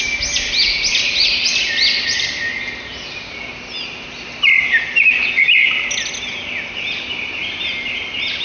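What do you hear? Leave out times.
Budgerigars chattering and warbling: a continuous run of quick chirps.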